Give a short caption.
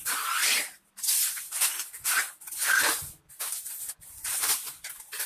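Debris and plastic scraps being swept and gathered off a tiled floor.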